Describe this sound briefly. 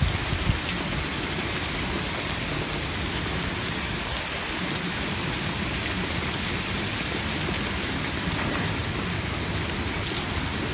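Steady rain falling during a thunderstorm, an even hiss of rain on surfaces.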